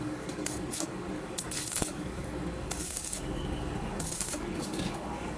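Arc welding on a steel cylinder's seam: the arc crackles and hisses in about six short bursts, the longest about half a second, the last near the end, as tack welds are laid along the second edge.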